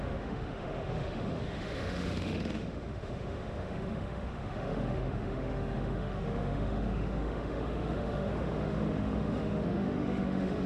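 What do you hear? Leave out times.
Road and engine noise from a car driving in city traffic, steady and loud.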